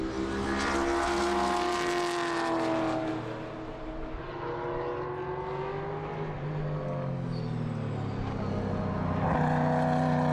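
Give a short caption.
Racing car engine, the MARC Ford Focus's 5.0-litre Ford Coyote V8, running hard at racing speed, its note falling and rising through braking and gear changes.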